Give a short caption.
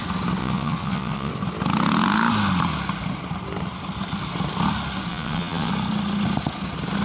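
Pre-unit Triumph twin trials motorcycle, its four-stroke parallel-twin engine running at a low, steady pull.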